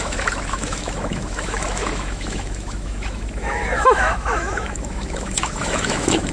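Water splashing and sloshing as a large carp is drawn into a landing net, with a short vocal exclamation from the man about three and a half seconds in.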